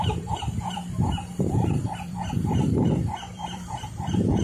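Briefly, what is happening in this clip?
Animal calls.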